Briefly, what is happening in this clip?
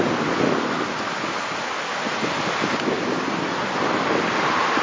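Small, waist-high surf breaking and washing up a sandy beach.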